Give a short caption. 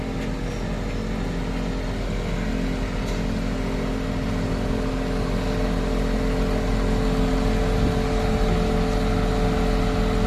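MAN truck's diesel engine running steadily to drive the hydraulics of a Schwing Stetter S36X concrete boom pump as the boom folds down.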